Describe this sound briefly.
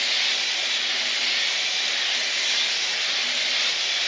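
Samsung SC18M21A0S canister vacuum cleaner running steadily with its nozzle on a rug, a loud even suction hiss.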